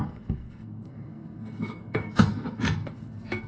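Irregular metallic clinks and knocks of steel sockets and a socket bar being handled against a steel bench vise and an aluminium motorcycle swingarm while it is set up to press out the worn swingarm bearings. About half a dozen sharp clinks, the loudest near the end.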